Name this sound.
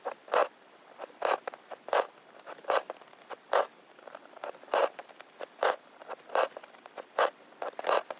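embroidery stitching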